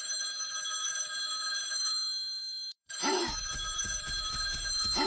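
Telephone ringing: a steady multi-pitched ring for about three seconds, a brief break, then ringing again for about three seconds. Two short voice-like sounds come over the second ring.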